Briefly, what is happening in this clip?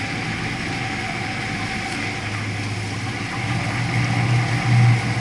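Canal tour boat's engine running steadily underway, a low even drone over the wash of water and city background.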